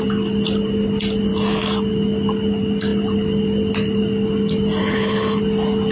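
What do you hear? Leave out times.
A few sharp clicks of a metal spoon against a ceramic bowl.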